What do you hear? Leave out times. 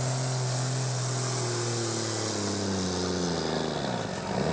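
John Deere tractor's diesel engine working hard under full load while pulling a weight-transfer sled.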